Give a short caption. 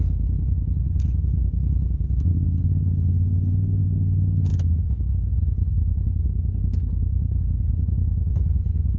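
Polaris RZR side-by-side's engine running at trail speed.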